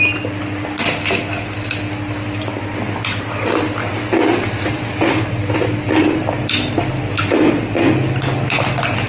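Close-up chewing and crunching of juicy trasak srov melon-cucumber chunks in sweetened milk, a dozen or so irregular crisp crunches, with a metal spoon clinking against a glass bowl.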